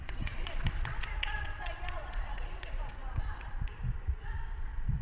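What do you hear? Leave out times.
Indoor futsal match in a gym: bursts of shouting from players and spectators, a few sharp knocks of the ball being kicked, and thudding of running feet on the wooden floor.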